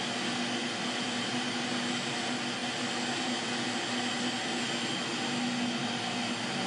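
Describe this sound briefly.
Shop vacuum running steadily, drawing through a Dust Deputy cyclone separator.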